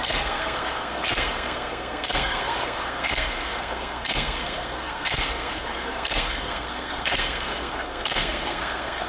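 Alarm clock ticking, quiet and steady, one sharp tick about every second.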